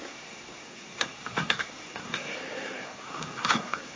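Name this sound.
clicks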